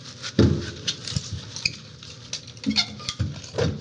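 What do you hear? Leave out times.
A split piece of firewood being set into a woodstove's firebox on a bed of hot charcoal, with irregular knocks and scrapes and the clinking of charcoal chunks.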